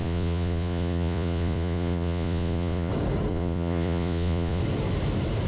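Hot-air balloon's propane burner firing in one long continuous blast, a loud steady rushing noise that starts and stops abruptly.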